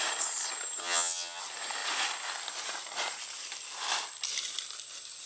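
Dry fallen leaves rustling and crunching in repeated bursts, about one a second, as monkeys move through the leaf litter.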